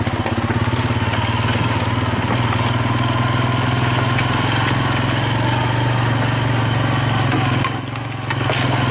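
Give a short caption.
ATV engine running steadily while riding a leaf-covered woods trail.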